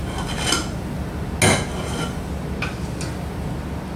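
Stainless steel spring-release cookie scoop working through dough in a glass mixing bowl: a brief scrape, then one sharp metal-on-glass clink about one and a half seconds in, followed by a couple of faint clicks.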